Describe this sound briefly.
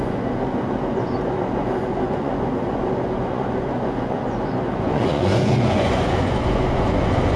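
DR1A diesel multiple unit's diesel engine starting.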